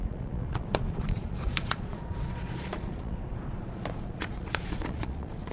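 Scattered light clicks and rustles of a plastic draw ball being handled in a glass draw bowl, some clicks louder than others.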